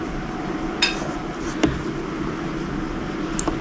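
A quiet room with a faint steady hum, broken by three light clinks: about a second in, just before two seconds, and near the end.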